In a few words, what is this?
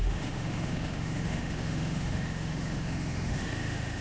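subwoofer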